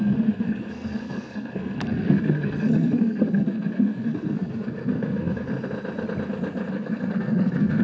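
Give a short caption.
Muffled underwater rumble picked up by a camera underwater on a scuba dive.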